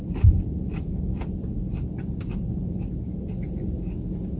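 A person chewing a curly fry: faint, scattered mouth clicks and soft crunches, with one dull thump about half a second in.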